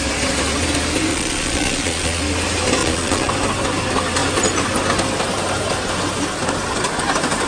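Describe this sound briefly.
Heavy construction machinery's diesel engine running with a steady low rumble.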